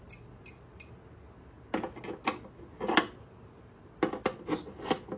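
Pliers clinking and scraping against a brass nut as it is threaded and tightened onto a fitting in a plastic humidifier housing. A few faint clicks come first, then a run of sharper metallic clanks in the last few seconds.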